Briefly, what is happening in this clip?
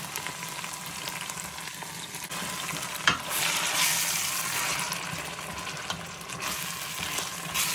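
Onions and ginger-garlic paste sizzling steadily in hot rapeseed oil in a stainless steel pot.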